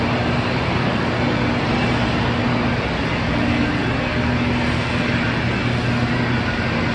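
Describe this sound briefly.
Steady city traffic noise with a constant low engine hum.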